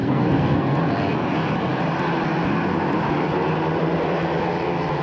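A pack of small motocross mini bikes racing together, many engines at high revs blending into one loud, steady sound, as the field gets away from the start.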